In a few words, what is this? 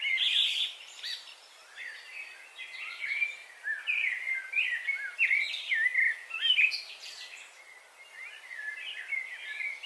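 bird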